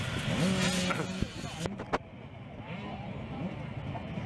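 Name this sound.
motorcycle engines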